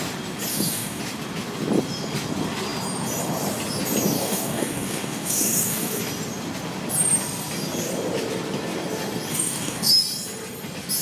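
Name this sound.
freight train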